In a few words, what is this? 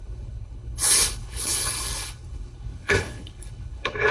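spray can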